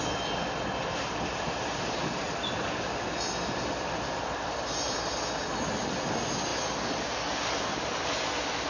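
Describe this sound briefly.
Loaded freight train of tank cars rolling slowly past, steel wheels running on the rail, with a brief high wheel squeal.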